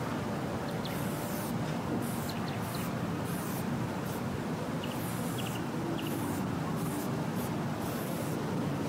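Aerosol spray paint can hissing faintly in many short, irregular bursts as paint is sprayed onto a board.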